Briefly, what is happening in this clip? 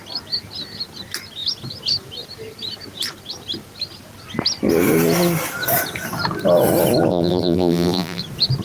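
Newly hatched chicken chicks peeping without pause, a rapid run of short high-pitched peeps.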